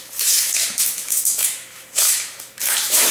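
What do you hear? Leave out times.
Hockey trading cards being handled and slid against one another.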